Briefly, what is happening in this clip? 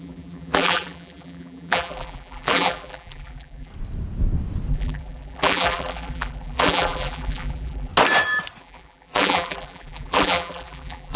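Single gunshots from a pistol and an AR-15-style rifle, fired one at a time at uneven intervals, about thirty in all.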